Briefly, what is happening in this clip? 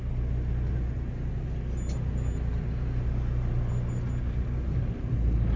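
Fishing boat's engine running with a steady low hum.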